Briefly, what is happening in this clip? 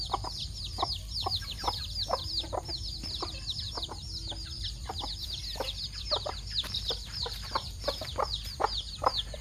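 Young chicks peeping constantly, a dense run of short, high cheeps that fall in pitch, over a hen's clucking and short sharp taps as beaks peck rice off concrete.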